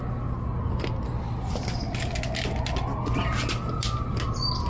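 A siren wailing, its pitch slowly falling, rising to a peak about two-thirds of the way through, then falling again, over a low steady hum, with scattered sharp clicks.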